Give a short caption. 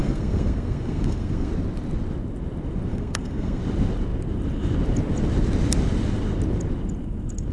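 Wind buffeting an action camera's microphone in paraglider flight: a loud, rough rumble that swells and eases, with scattered faint ticks.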